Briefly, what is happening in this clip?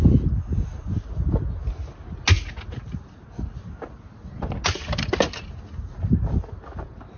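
Sledgehammer blows smashing junk on bare ground.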